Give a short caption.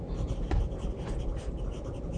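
Pencil writing on notebook paper: faint, quick scratching strokes, broken by a few light clicks.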